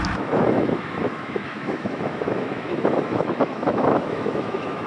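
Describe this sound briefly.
Ropa Tiger 6 sugar beet harvester running as it drives along the field, heard through gusty wind buffeting the microphone.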